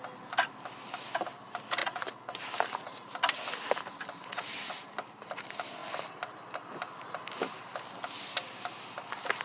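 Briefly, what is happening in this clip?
Irregular rustling, scraping and clicking of a phone being handled and moved about, over the steady road noise inside a moving car.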